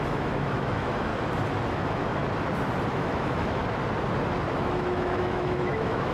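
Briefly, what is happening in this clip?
Steady city traffic noise: cars driving through an intersection and a streetcar crossing on its tracks.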